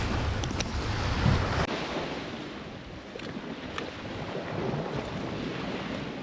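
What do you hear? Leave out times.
Wind on the microphone and small waves washing on a sandy beach.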